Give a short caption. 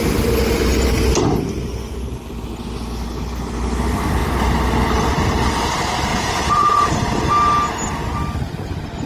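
Dump truck's diesel engine running steadily as it tips a load of dirt.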